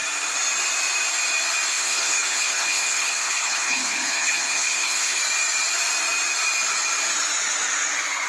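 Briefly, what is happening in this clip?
Handheld electric polisher with a buffing pad running at steady speed, a high motor whine, while polishing a red oxide cement floor.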